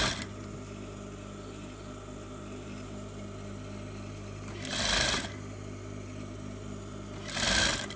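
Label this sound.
sewing machine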